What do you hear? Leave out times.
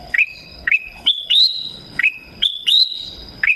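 Black-crested bulbul (kutilang emas) calling repeatedly.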